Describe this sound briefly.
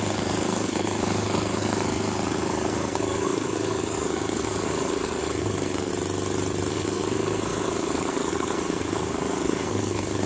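Small engine running steadily with a rapid knocking beat, driving a belt-driven roller sugarcane crusher as cane stalks are fed through the rollers.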